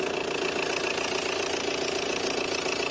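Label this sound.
diesel engine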